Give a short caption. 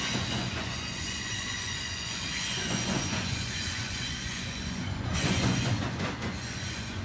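Double-stack intermodal well cars rolling past: steel wheels squealing on the rails in high tones that come and go, over a steady rumble.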